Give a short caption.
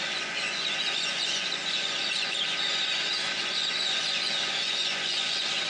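A flock of galahs calling non-stop, a dense chatter of many short, high screeches, over a steady mechanical hum.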